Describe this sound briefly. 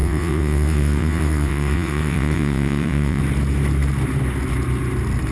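Motorcycle engine heard from on board while climbing a winding road, its pitch rising and falling again and again as it accelerates out of bends and eases off, over a steady rushing noise.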